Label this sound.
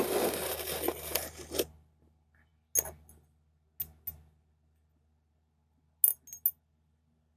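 glass flask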